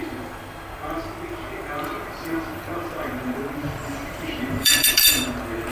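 A fork clinking against a plate, a few quick sharp clinks in about half a second, about five seconds in.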